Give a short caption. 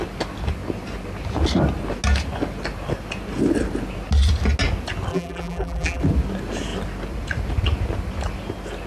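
Close-up eating sounds: irregular crisp crunches and chewing of raw lettuce and the lotus-stem salad.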